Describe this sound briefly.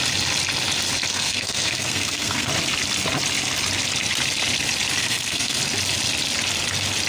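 Chicken pieces deep-frying in a pan of hot oil: a steady sizzle with many fine crackling pops throughout.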